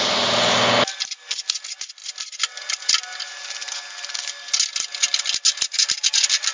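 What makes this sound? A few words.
plasma cutter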